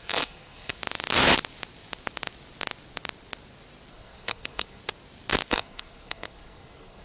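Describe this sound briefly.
Irregular crackling static.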